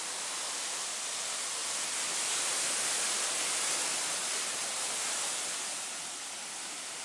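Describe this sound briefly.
Ocean surf breaking and washing up a sandy beach: a steady, loud hiss of water and foam that swells and fades in slow surges as each wave comes in.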